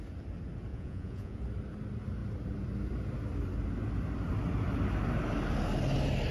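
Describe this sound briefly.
A vehicle passing by.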